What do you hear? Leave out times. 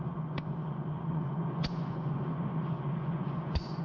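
Steady low hum of a car running, heard from inside the cabin.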